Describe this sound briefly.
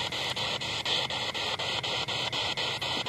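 Spirit box sweeping through radio stations.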